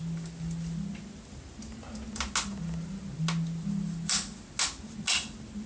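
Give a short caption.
A series of sharp clicks.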